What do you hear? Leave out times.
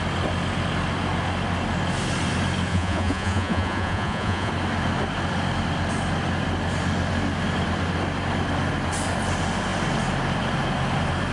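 Northern Class 158 diesel multiple unit arriving, its underfloor diesel engines running with a steady low hum.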